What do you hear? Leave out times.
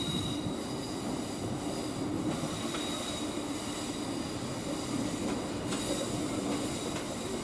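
Queensland Rail suburban train's wheels squealing on curved track: a steady, high-pitched squeal of several held tones over the rumble of the train. It is loud enough that passengers on the platforms put their fingers in their ears.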